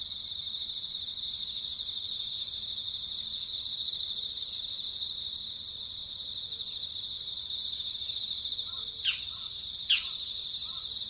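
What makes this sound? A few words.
insects and bird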